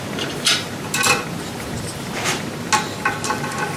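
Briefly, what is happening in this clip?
Scattered light metallic clicks and clinks as a perforated steel strap clamp and its hex-head nut are handled and fitted over a log on an aluminium sled plate.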